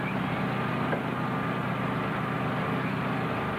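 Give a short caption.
An engine running steadily at idle, an even low drone with no change in pace.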